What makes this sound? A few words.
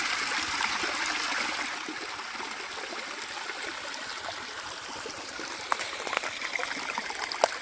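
stream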